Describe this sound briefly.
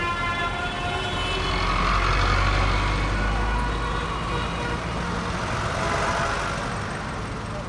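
Street traffic ambience: vehicles rumbling past.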